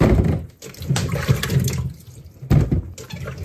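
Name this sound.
water tap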